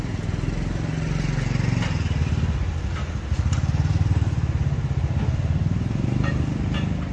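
An engine running steadily, its low drone swelling and fading in loudness every few seconds, with a few faint clicks.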